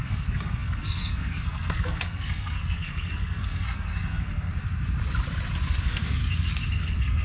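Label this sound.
water splashing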